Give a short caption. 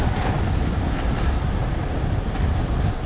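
Wind buffeting the microphone at skiing speed, with skis sliding and scraping over groomed snow: a loud, steady rush.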